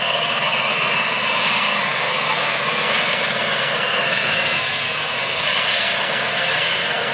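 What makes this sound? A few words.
tractor engine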